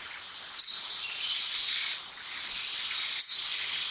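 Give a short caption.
Forest ambience.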